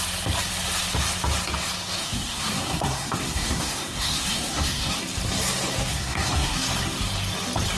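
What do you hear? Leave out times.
Minced chicken in tomato sauce sizzling steadily in a nonstick frying pan while a wooden spatula stirs and scrapes through it, with irregular sharp taps of the spatula against the pan.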